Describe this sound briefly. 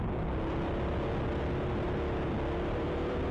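Indoor go-kart's motor heard from on board, its pitch climbing and dropping again and again as the kart accelerates out of corners and slows into the next, over a loud, steady rush of noise.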